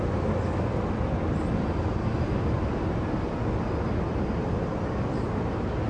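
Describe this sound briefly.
Steady city street traffic: cars and a city bus passing.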